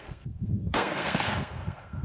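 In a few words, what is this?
rifle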